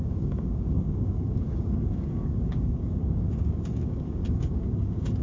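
Steady low rumble of an Airbus A330's engines and airflow heard inside the cabin on final approach, with a few faint clicks in the second half.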